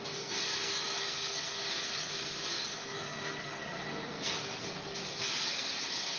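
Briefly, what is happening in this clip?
Bright bar machine running.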